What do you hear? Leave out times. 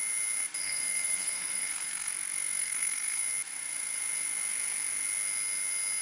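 Pulsed laser stripping paint from a metal part: a loud, steady, high-pitched buzzing whine from the coating being ablated.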